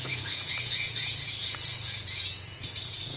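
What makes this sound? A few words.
insects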